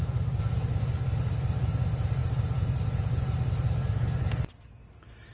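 MaxiTrac 300 L/min twin-cylinder 12 V portable air compressor running under load, a steady low hum with a fast even pulsing from its pistons, filling a small air tank. It cuts off suddenly about three-quarters of the way through.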